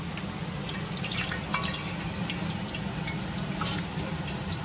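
Hot oil in a deep fryer crackling and sizzling with scattered small pops, over a steady low hum.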